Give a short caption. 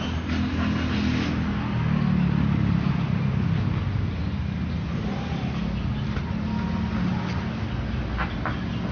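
Workshop background sound.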